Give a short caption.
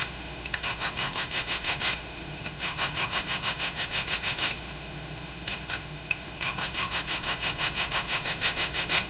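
A thin sanding stick rubbed back and forth over the glued seam of a plastic model kit, sanding it smooth.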